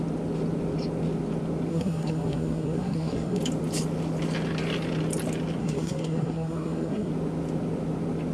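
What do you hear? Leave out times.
Steady low hum inside a car's cabin, from the vehicle's running engine and fan, with a few small clicks and rustles scattered over it.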